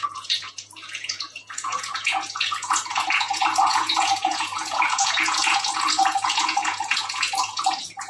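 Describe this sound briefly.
Cat lapping water from a plastic basin, the water splashing and dripping.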